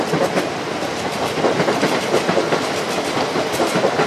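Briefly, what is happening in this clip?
Ride-on miniature railway train with loaded passenger cars running past on the track: a steady rumble and clickety-clack of small wheels over the rail joints, growing louder as it nears.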